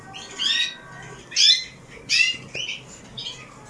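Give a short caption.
Canaries chirping: short, high, downward-sliding chirps repeated in quick irregular clusters.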